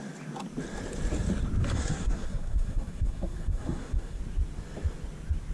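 Irregular low thuds and light knocks, with a few sharper clicks: handling noise in a boat while a hand-held fish scale is readied to weigh a just-landed bass.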